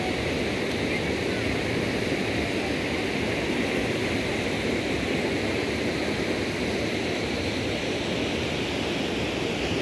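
Steady rushing of river water: an even hiss that holds level throughout.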